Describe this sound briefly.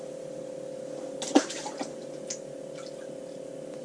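A steady hum.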